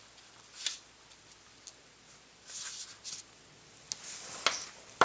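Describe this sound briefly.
Pre-scored white cardstock being handled and creased flat by hand: a few short paper rustles and light taps on the tabletop, with quiet gaps between them.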